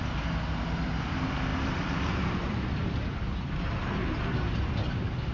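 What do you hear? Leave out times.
Steady vehicle and road noise: a deep rumble under a constant hiss, with a few brief knocks now and then.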